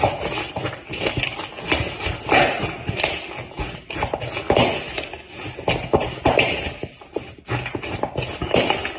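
A utensil stirring shredded red cabbage slaw with mayonnaise in a plastic bowl. It gives a run of light taps and scrapes against the bowl, with a sharper knock about every two seconds.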